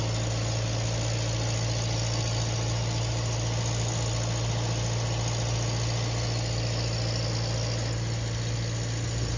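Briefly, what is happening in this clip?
An engine running steadily close by, a continuous low drone.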